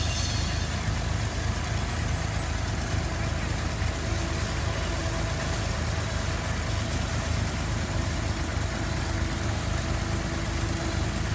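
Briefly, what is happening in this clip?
Massey Ferguson 35X tractor engine running steadily under load, pulling a two-furrow mounted plough through the soil.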